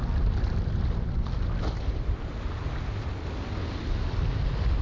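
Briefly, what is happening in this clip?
Motorboat engines running through rough water, with waves washing and splashing in several swells and heavy wind rumble on the microphone.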